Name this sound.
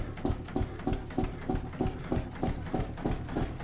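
stationary engine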